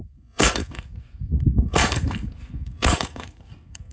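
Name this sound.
pistol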